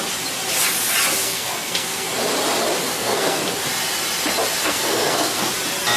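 Mazak Integrex e-420H-ST multitasking CNC machine moving its milling head and turret, with hissing and mechanical noise and a louder burst of hiss about half a second in. Near the end a steady whine of several tones sets in as the milling spindle runs.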